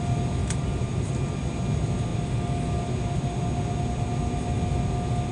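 Cabin noise inside an Embraer 190 airliner on approach. Its turbofan engines and the airflow make a steady low rumble, with a thin steady whine over it.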